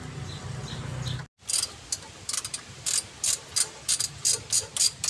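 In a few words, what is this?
ratchet wrench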